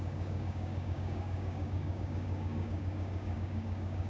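A steady low mechanical hum with a faint even hiss behind it.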